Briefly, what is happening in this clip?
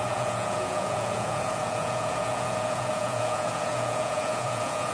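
MAXI S automatic carpet washing machine running: a steady motor whine with a low hum over a constant hiss.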